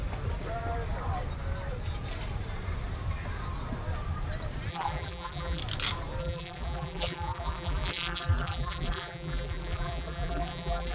樹林頭觀光夜市, Hsinchu City - Walking in the night market
Walking in the night market, Binaural recordings, Sony PCM D100+ Soundman OKM II
27 September 2017, ~18:00